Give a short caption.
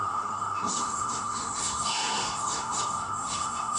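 Chalk writing on a blackboard: faint, scattered scratches and taps of the strokes, over a steady faint hum.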